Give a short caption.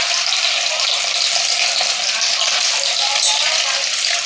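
Squares of steamed egg sizzling as they fry in hot oil in a steel wok, with occasional clicks of a spatula against the pan as they are turned.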